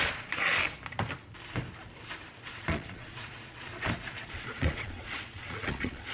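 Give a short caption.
After a quiet start, crackling plastic film as a sealed tray of raw chicken thigh meat is peeled open.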